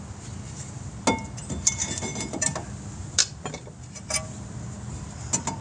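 Brake caliper bracket and pads clinking against each other and against the front rotor and knuckle as they are handled and fitted. Scattered light metal clicks and taps, some ringing briefly, starting about a second in and bunching around two seconds and again near the end.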